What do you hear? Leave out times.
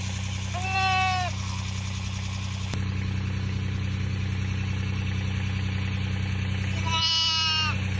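Newborn lambs bleating.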